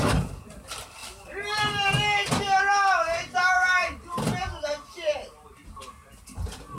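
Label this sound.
voice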